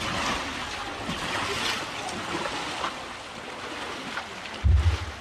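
River water splashing and churning around a young elephant wading through the shallows. Near the end there is a short, loud low thump.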